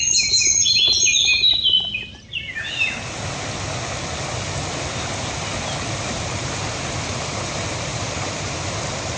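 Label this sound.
birds and stream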